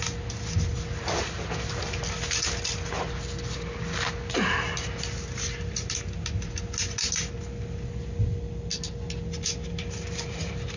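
Plastic tennis-racquet grommet strips being handled and pressed onto a Head Radical frame: scattered light clicks and rattles of plastic, with one short falling squeak about four seconds in.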